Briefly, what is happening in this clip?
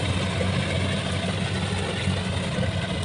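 Kubota rice combine harvester running steadily while cutting rice, its diesel engine and threshing machinery making a constant drone.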